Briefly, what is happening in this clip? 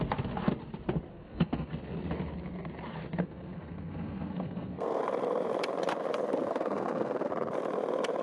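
Skateboard wheels rolling and grinding along concrete ledges, a steady rough rolling noise broken by sharp clacks of the board.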